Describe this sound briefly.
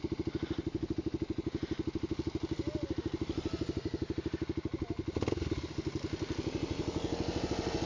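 Single-cylinder dual-sport motorcycle engine idling steadily while the bike stands still.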